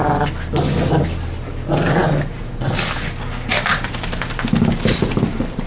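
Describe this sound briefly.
Two Shih Tzus play-fighting, growling in short bursts.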